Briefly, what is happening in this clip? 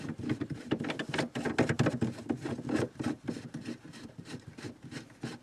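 Plastic drain pipe being handled and fitted: a black plastic shower trap pushed onto the drain tailpiece and twisted tight by hand, with scraping and rubbing and many small knocks.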